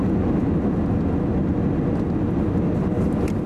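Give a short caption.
Steady cabin noise of an Airbus A380 at cruise: the low roar of air rushing past the fuselage and the engines, with a faint steady hum.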